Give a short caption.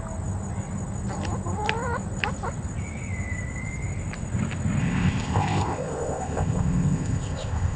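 Chickens clucking.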